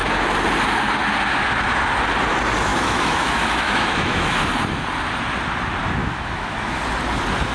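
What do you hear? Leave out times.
Road traffic passing, with double-decker buses running by, broken into three stretches by two sudden cuts.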